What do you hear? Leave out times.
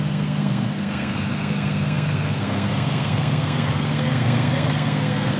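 Diesel engine of earthmoving machinery running at work, steady, its pitch shifting a few times.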